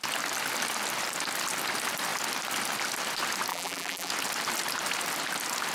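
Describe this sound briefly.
Water streaming and trickling over rock, a steady rushing hiss.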